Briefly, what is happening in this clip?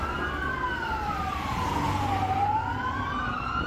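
Several police sirens wailing at once, their rising and falling tones overlapping.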